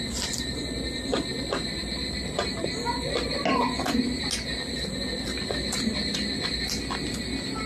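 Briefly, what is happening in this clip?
Close-miked eating sounds: sharp mouth clicks and smacks, scattered irregularly, as rice and fried fish are eaten by hand. A steady high-pitched whine runs underneath.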